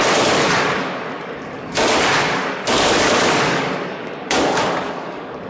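Beretta M12 submachine gun firing 9mm on full automatic: four bursts, the first the longest, with the reports echoing in an indoor range lane.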